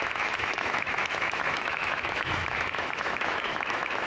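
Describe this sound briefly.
Audience applauding: many hands clapping.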